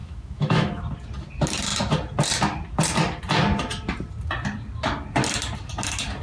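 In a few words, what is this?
ratcheting screwdriver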